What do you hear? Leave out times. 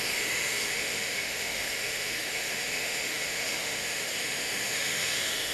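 Electric burr coffee grinder grinding beans on a finer setting: a steady grinding noise that grows louder.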